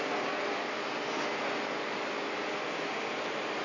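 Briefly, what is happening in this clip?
Steady air-conditioning hiss filling a quiet room.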